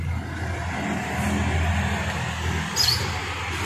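Engine of a Toyota MPV running at low revs as the car rolls slowly up close, a steady low hum that grows louder as it nears. A brief high chirp sounds about three seconds in.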